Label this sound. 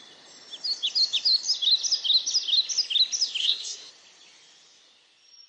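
bird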